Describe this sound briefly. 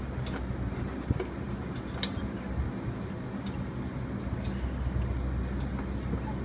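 A truck's diesel engine idling steadily, with scattered sharp metallic clicks and clinks from bungee-cord hooks and the bike's parts as the bicycle is strapped to the back of the cab.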